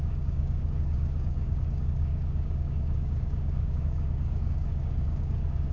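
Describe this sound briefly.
Diesel truck engine idling, a steady low throb heard from inside the cab.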